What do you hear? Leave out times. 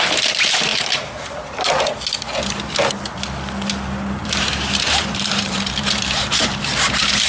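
Camping gear being handled and packed away: a run of irregular clicks, knocks and rustles.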